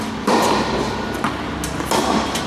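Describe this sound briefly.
Tennis ball hit back and forth in a rally on an indoor court.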